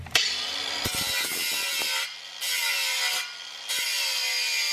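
Angle grinder grinding a rusted steel exhaust pipe around a blown-through hole, throwing sparks. It starts about half a second in, and its whine rises and falls as the disc bites. The noise eases off briefly twice, a little after two seconds and again around three and a half seconds.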